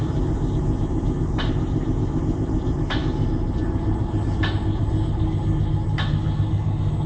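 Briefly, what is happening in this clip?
Steady low machine hum of a running inline magnetron sputtering coating line.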